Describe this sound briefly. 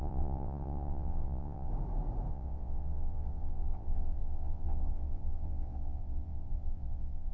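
Steady road and tyre rumble inside the cabin of a Kia Optima Plug-in Hybrid under way.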